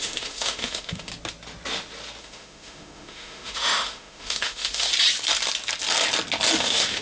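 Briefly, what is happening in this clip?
Foil wrappers of Bowman baseball card packs crinkling and tearing as the packs are ripped open by hand, in repeated bursts with short pauses between.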